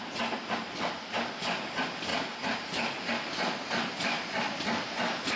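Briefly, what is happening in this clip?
GWR Hall class 4-6-0 steam locomotive No. 4936 working slowly.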